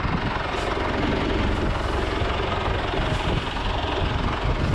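John Deere 3200 telehandler's diesel engine running steadily close by, a continuous low rumble.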